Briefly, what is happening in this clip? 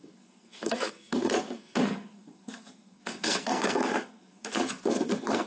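A cup rattling and scraping on its saucer on a wooden table, in short clattering bursts with silent gaps between.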